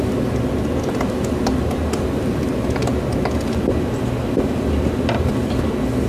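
Scattered light clicks and taps over a steady low rumble, with two sharp knocks a little over half a second apart, past the middle.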